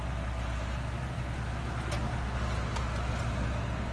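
Triton V10 engine of a 1999 Ford F-350 Super Duty idling: a steady, even low hum.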